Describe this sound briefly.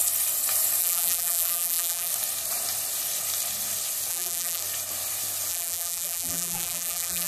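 Sliced onions sizzling in hot oil in a kadai with whole cinnamon, cloves and cardamom.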